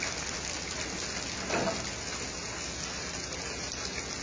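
Steady hiss of water and a low drone on a fishing vessel's deck at sea, with a brief louder burst about one and a half seconds in.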